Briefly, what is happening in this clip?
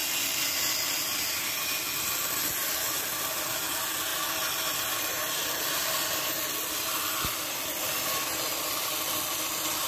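Band saw running and cutting lengthwise through a wooden strip.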